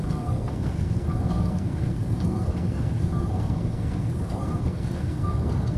Różana, Siemianowice Śląskie, Polska - Dishwasher
Dishwasher sounds
Tascam DR-100 (UNI mics)